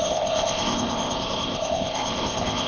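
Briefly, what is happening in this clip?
Small 12-volt DC gear motor of a mini mill's X-axis power feed running under its speed-control board, turning the table handwheel through its gears with a steady whine.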